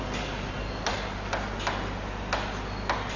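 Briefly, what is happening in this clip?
Writing on a board.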